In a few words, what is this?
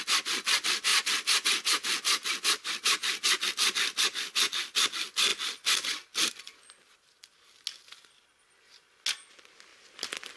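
hand saw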